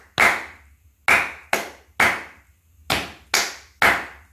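Hand clapping a steady rhythm pattern: a single clap, then two quicker claps, repeating with about one clap every 0.9 s on the beat. These are the quarter-note and paired eighth-note claps of a 4/4 rhythm exercise, seven sharp claps in all.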